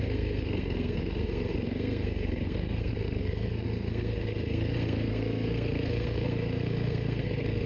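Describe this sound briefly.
Yamaha WR426F dirt bike's single-cylinder four-stroke engine running steadily under load up a trail, its pitch rising and falling a little with the throttle. Heard close, from a camera mounted on the bike.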